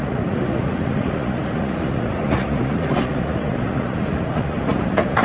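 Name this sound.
train horn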